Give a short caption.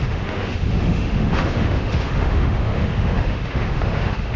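Wind buffeting the microphone of a camera riding along on a mountain bike at speed, over a steady rumble of tyres on a rough dirt trail, with frequent short knocks and rattles from the bike.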